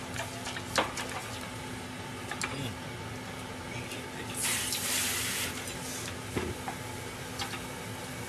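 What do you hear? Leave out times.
A kitchen knife tapping now and then on a plastic cutting board as chicken livers are cut, over a steady hum and the bubbling of a sake, sugar and soy sauce mixture simmering in an aluminium saucepan on a gas flame.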